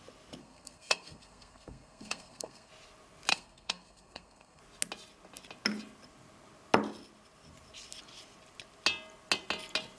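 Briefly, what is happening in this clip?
Irregular light clicks and taps of hands working a lamp cable, its stripped sheath and wires against the socket's metal bracket, scattered sharp ticks with no steady rhythm.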